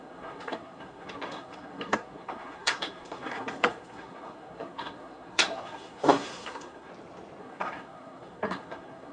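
A cutlass blade hacking at a plastic milk bottle: a string of sharp knocks and slaps as the blade hits the bottle and it falls. The loudest hit is about four seconds in, with two more strong ones around six seconds, over a steady background noise.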